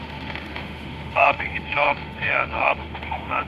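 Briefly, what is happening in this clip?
Speech over a two-way radio, thin and crackly, in short phrases, over the steady low rumble of a moving vehicle's cab.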